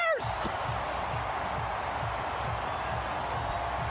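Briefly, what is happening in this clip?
High-pitched Mickey Mouse-style falsetto voice calling out and chuckling in short bursts over steady stadium crowd noise.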